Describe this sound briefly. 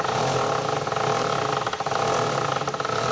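An engine running steadily at an even, unchanging pitch, with faint light clicks over it.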